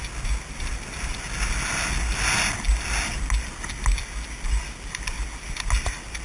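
A horse's hooves drumming on turf at speed, heard close up from the rider's head-mounted camera, with wind rushing on the microphone and a few sharp clicks.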